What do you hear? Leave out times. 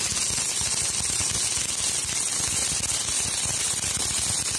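Electric welding arc on a small pipe, crackling and hissing steadily in one unbroken run with sparks spattering.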